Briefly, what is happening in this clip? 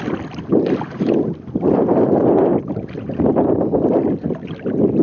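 Wind buffeting the microphone in uneven gusts, with sea water lapping against the hull of a sea kayak.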